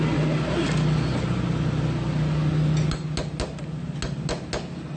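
A steady low hum, then, starting about three seconds in, about ten quick, light hammer taps on a steel socket held against the motorcycle engine's sprocket shaft. The taps are kept light so as not to crack the counter-bearing housing inside.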